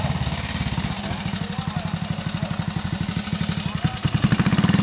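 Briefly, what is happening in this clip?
Vintage trial motorcycle engine running at low revs on a steep climb, with fast, even firing pulses.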